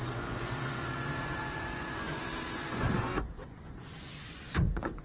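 Lexus electric sunroof motor running steadily as the sunroof closes, stopping about three seconds in as the panel seats. A single sharp click follows about a second later.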